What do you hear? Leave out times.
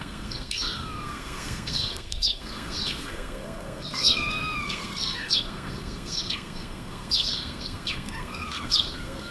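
Small birds chirping: many short, high, sharp notes repeat irregularly, with a few longer rising-and-falling calls among them.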